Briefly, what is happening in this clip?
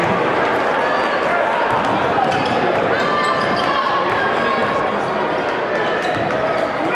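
Basketball game sound in a crowded gymnasium: a steady hum of crowd chatter and calls echoing in the hall, with a ball dribbling on the hardwood court.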